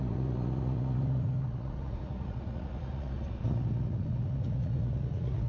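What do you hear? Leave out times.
Semi truck's diesel engine running, its note going louder and quieter in turns.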